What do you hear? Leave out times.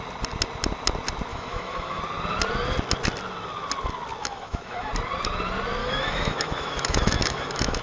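Electric motor and gear whine of a Traxxas Telluride 4x4 RC truck driving on asphalt, the pitch rising and falling over and over with the throttle. Tyre noise runs under it, with many sharp clicks and rattles from bumps, all picked up by a camera mounted on the truck.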